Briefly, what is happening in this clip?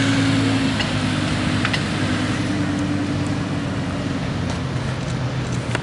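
Audi R8's mid-mounted V10 engine running at low revs as the car pulls away at walking pace, a steady low tone.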